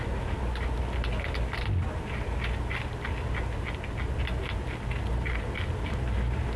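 Prairie dog gnawing a hard, crunchy stick-shaped animal treat: faint, irregular crunching clicks, several a second, over a low hum, with a soft low thump about two seconds in.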